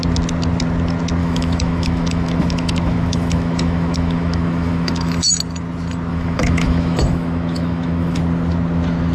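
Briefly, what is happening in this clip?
Small metal clicks and tinkles of Torx screws, a screwdriver bit and injector parts being handled while the solenoid head is unscrewed from a 7.3 diesel injector.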